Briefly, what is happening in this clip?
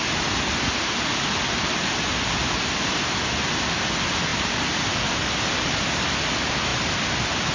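Water pouring over a concrete dam's curved spillway and splashing into the pool below: a steady, even rush of falling water.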